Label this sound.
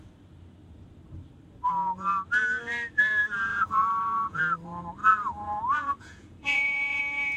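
whistling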